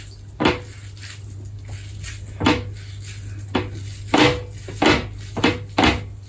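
Hands scooping sticky risotto rice from a glass bowl and patting it flat in the palm to shape an arancini ball: a series of short, soft pats and taps, about seven of them, the loudest a little before the middle.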